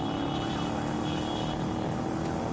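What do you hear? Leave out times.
Several motorcycle engines running in a group ride, their pitch rising and falling with the throttle, over steady rushing wind noise from the riding bike.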